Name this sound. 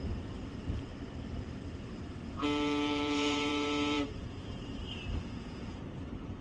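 bus horn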